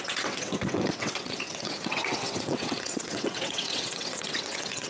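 Hot oil sizzling with scattered crackles as a tuna-and-egg brick pastry fries in a pan.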